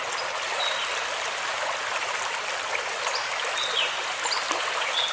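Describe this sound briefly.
Shallow forest stream running over rocks.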